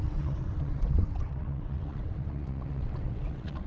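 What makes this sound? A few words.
wind and water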